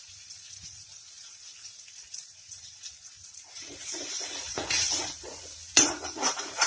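Spice masala sizzling faintly in a pan, then a spatula stirring and scraping through the thick paste from about three and a half seconds in, with a sharp knock of the spatula on the pan about five and a half seconds in.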